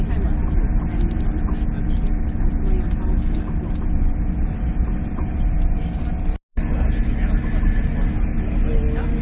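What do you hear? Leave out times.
Cabin noise of an SJ X2000 high-speed train at speed, heard from inside the passenger car.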